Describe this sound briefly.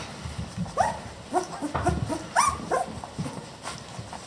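A litter of 19-day-old Hungarian Vizsla puppies squeaking and whining in many short rising and falling calls.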